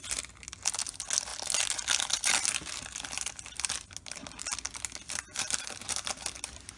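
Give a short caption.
Clear plastic wrapper of a Topps Baseball Card Day pack crinkling and tearing as it is ripped open by hand.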